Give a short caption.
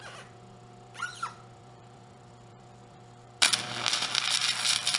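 Shielded metal arc (stick) welding of aluminum with a 1/8-inch Hobart 4043 electrode at 90 amps DCEP.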